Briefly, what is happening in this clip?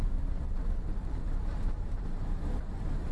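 Cabin noise inside a Boeing 787-8 airliner: a steady low rumble of engines and airframe that gradually eases off.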